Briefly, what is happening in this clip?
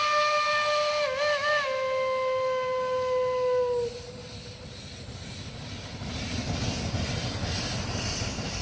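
Shay geared steam locomotive's whistle sounding for a road crossing.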